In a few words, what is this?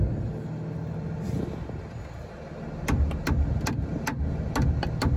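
hammer tapping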